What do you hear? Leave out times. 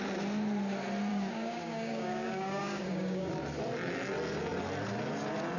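Bilcross race car engines revving hard, their pitch climbing and dropping with throttle and gear changes.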